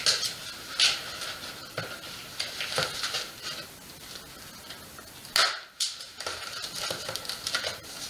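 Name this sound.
packing strap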